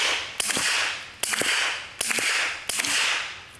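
Five suppressed 9mm pistol shots from an FN 509 fitted with a JK Armament 155LT suppressor (a Form 1 solvent trap), firing 147-grain subsonic ammunition. The shots come about three-quarters of a second apart. Each is a sharp report followed by a fading echo.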